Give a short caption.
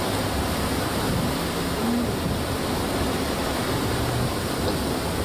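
Steady rushing noise of wind and sea aboard an IMOCA 60 racing yacht under way in open ocean: wind over the microphone mixed with water rushing past the hull.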